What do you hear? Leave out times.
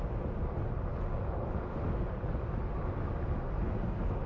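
Yamaha XMAX scooter's single-cylinder engine running steadily while riding, under heavy wind and road noise.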